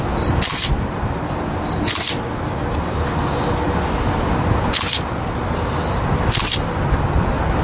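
DSLR camera shutter firing five times, about one and a half seconds apart, with a short high beep just before three of the shots, over steady low background noise.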